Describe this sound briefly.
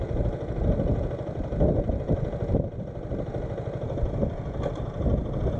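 Wind buffeting the microphone over a 125cc motorcycle engine running at low speed, with gusts coming and going.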